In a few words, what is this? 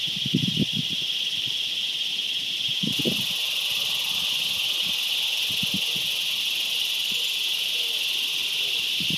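insects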